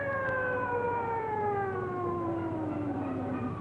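A siren winding down: one long wail that falls steadily in pitch for about four seconds and fades out just before the end.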